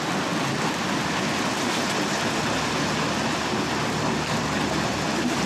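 Steady wash of churning water and running noise from the Lake Geneva paddle steamer Vevey, with a small knock about five and a half seconds in.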